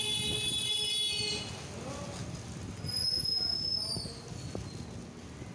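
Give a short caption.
A plastic courier mailer being handled and torn open by hand. Over it come high-pitched, horn-like tones.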